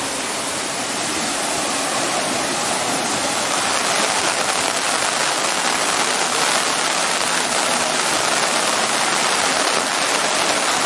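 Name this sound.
rain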